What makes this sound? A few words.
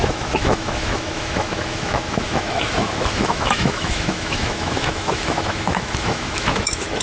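eating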